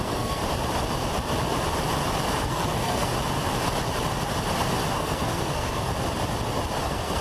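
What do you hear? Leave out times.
Renault Clio 182 lapping at speed: steady wind rush buffeting the roof-mounted camera, over muffled engine and tyre noise, with no distinct gear changes.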